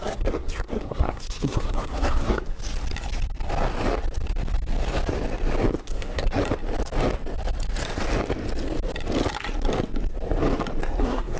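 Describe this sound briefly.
Close-miked biting and chewing of frozen shaved ice: a dense, loud crunching and crackling with no pauses.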